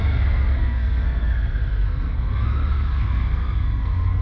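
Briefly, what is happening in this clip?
Motorcycle engine running on the move, with a steady low rumble.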